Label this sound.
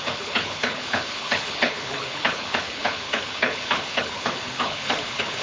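hammer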